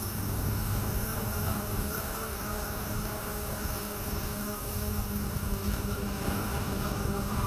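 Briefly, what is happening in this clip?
3DR Solo quadcopter's motors and propellers buzzing steadily, wavering slightly in pitch as it manoeuvres.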